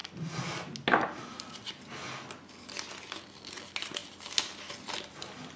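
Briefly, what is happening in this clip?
Crinkling of a small folded paper leaflet from a Kinder Surprise egg as it is unfolded and pressed flat on a wooden table, with scattered light clicks and taps.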